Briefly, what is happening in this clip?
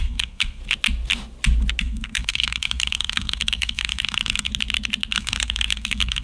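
Typing on a Newone Twilight TKL gasket-mount custom mechanical keyboard with factory-lubed TTC Tiger switches, a PC plate and PBT keycaps. Fast runs of keystrokes come in bursts broken by short pauses.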